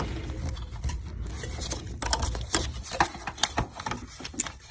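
Irregular light clicks and taps of small engine parts being handled and set against a bracket, a few of them louder.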